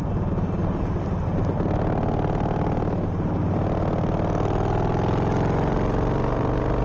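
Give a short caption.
Harley-Davidson V-twin motorcycle engine running under way in traffic, a steady low rumble with the note rising and falling a few times, along with road and wind noise.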